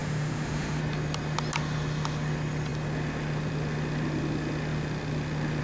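Steady low hum with a faint hiss of room noise, broken by a few small, sharp clicks about one and a half seconds in and once more near the end.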